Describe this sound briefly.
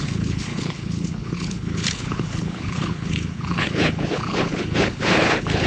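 A cat purring steadily as its chin and cheek are scratched, a contented purr.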